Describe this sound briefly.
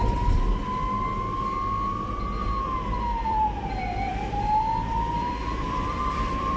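Ambulance siren wailing over the steady low rumble of the moving vehicle.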